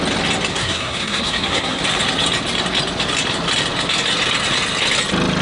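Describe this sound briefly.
Small engine of a kids' garden-size tractor running steadily under load as it pulls a homemade plow through dirt.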